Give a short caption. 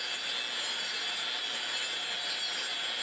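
Metabo angle grinder with a shrouded cup wheel grinding a coated concrete floor.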